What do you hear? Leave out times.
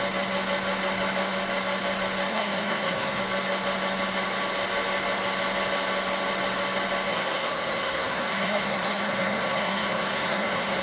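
Metal lathe running steadily, with a twist drill boring into the spinning metal bar.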